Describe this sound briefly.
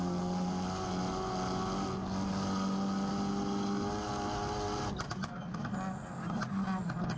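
Audi RS3 TCR race car's 2.0-litre turbocharged four-cylinder heard from the cockpit at full racing speed.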